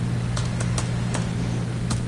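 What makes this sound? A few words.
computer keyboard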